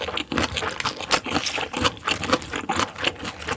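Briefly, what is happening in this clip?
Close-miked chewing of crunchy food: dense, irregular crunching and crackling.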